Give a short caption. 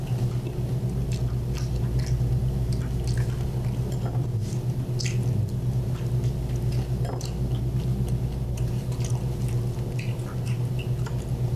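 Close-miked chewing of sushi, with scattered small clicks of chopsticks against plates and wooden sushi boards, over a steady low hum.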